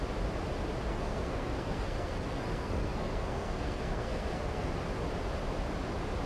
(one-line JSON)
{"title": "Thames Path, Reading, UK - Caversham Wier", "date": "2017-09-06 12:30:00", "description": "A meditation by Caversham Weir (spaced pair of Sennheiser 8020s and SD MixPre 6).", "latitude": "51.46", "longitude": "-0.96", "altitude": "37", "timezone": "Europe/London"}